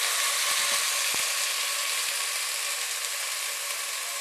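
Soaked rice sizzling and crackling in hot oil with cumin seeds in a steel pot, a steady hiss that slowly eases, with a few light clicks early on.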